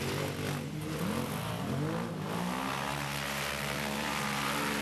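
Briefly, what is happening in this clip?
Engines of several side-by-side off-road race buggies revving together as they race past. Their overlapping engine notes rise and fall repeatedly in pitch as the drivers accelerate and back off.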